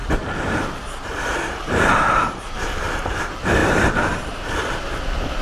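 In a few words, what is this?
electric motorbike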